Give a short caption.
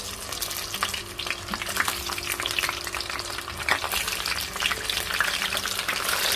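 Pieces of besan-based vegetarian 'fish' frying in plenty of hot oil in a karahi over medium heat.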